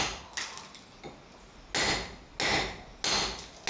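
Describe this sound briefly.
Hammer striking a chisel to break plaster and masonry out of a wall above a doorway. A couple of softer knocks come first.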